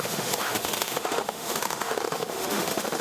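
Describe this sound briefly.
Skateboard wheels rolling loudly over rough asphalt and concrete, with a few sharp wooden clacks of the board popping and landing.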